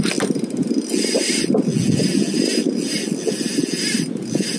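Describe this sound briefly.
Fishing reel working against a hooked fish that the angler takes for a big catfish: the drag and gears rasp and ratchet in bursts.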